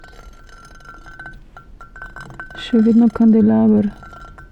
quarry, Marušići, Croatia - void voices - stony chambers of exploitation - sedimented time
the moment I wanted to stream to radio aporee, but connection was too fragile, spoken words, stone and iron
9 July 2014, ~15:00